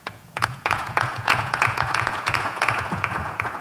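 Applause from a small group of people: separate hand claps, heard distinctly, starting about half a second in.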